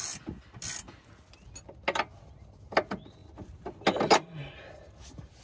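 Hand ratchet clicking in two short runs while tightening a Volvo 740's outer tie rod end nut, followed by several sharp metallic knocks as front suspension parts are worked on.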